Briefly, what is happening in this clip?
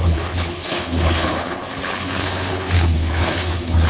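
Electric Blade Fusion 550 RC helicopter in flight: rotor blades and motor whine going up and down in pitch and loudness with several louder swells as it manoeuvres.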